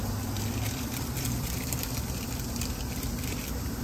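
Steady low drone of a motor or engine running, with faint light ticks over the middle seconds.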